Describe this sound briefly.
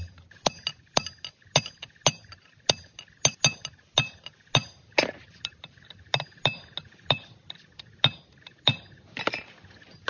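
Hammer blows on a steel drift, driving a tapered roller bearing cone down onto a differential carrier.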